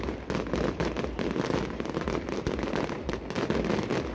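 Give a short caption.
Fireworks display going off in a dense, continuous barrage of rapid cracks, pops and bangs, with no break.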